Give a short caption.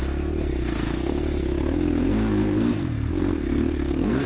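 KTM SX-F four-stroke single-cylinder motocross engine being ridden hard.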